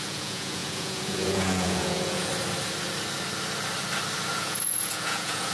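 Bench drill press motor switched on, spinning up about one and a half seconds in and then running steadily while the bit is fed down into a metal exhaust silencer tube to drill a rivet hole. A few sharp clicks and a short high squeal around four and a half seconds in as the bit cuts the metal.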